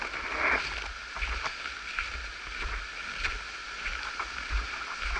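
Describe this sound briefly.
Footsteps in packed snow, a run of short knocks.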